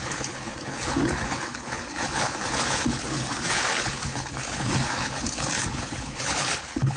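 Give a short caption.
Thin plastic bag crinkling and rustling as it is handled and pulled out of a cardboard shipping box.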